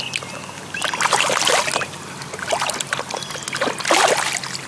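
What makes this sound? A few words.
water splashing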